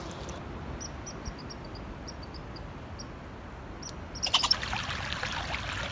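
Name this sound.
rushing water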